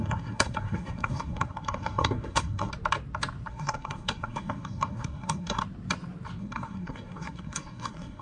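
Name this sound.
clicks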